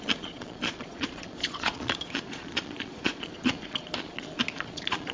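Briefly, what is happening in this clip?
Close-up wet chewing and mouth clicks of a person eating seafood boil in sauce, a quick irregular patter of small clicks with a few louder bites.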